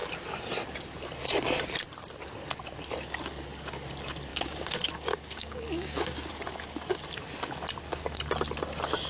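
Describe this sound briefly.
Close-up eating sounds: people biting into and chewing braised spicy chicken drumsticks, with many irregular wet smacks and clicks.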